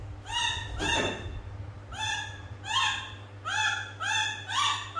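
A little monkey giving a quick string of short, high-pitched calls, about two a second, each rising sharply and then holding its pitch. A steady low hum runs underneath.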